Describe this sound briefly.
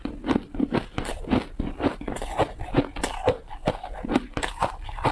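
Ice being chewed in the mouth, close to the microphone: dense, irregular crunching and cracking as the pieces break between the teeth.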